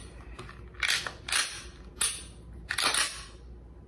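Glock 19X 9mm pistol being handled: about six sharp metallic clicks and clacks from its action, some in quick pairs, with the pistol empty.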